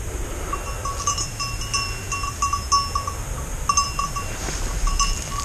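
Bell on a Gordon setter's collar jingling in irregular clusters as the dog moves through undergrowth.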